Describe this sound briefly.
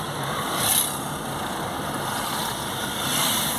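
Steady road-traffic and engine noise heard from inside a moving car in slow traffic.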